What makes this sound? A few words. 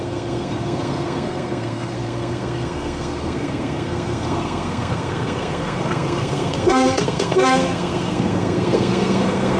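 truck engine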